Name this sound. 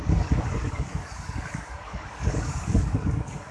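wind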